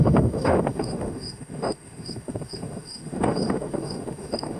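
Insects chirping in the grass, a short high chirp about three times a second over a steady high trill, with a gusty low rumble underneath that is loudest at the start.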